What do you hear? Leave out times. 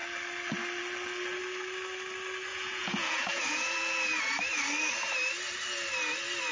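Electric motors of a Huina RC excavator whining as the boom, arm and bucket move: many short stop-start spurts.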